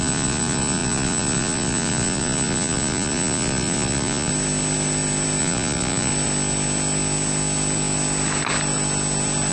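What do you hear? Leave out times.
Steady electrical hum with a thin high whine, the noise floor of the nest camera's audio line.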